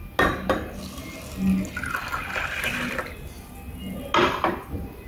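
Water poured into a glass mug of sago pearls for about two seconds, with two sharp clinks of glassware just before the pour and two more near the end.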